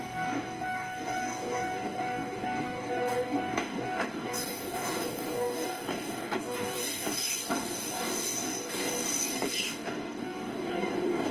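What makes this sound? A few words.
level crossing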